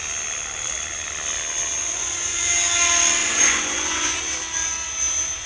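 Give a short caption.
Radio-controlled helicopter flying and manoeuvring in the air. Its motor-and-rotor whine rises and falls in pitch in several long sweeps.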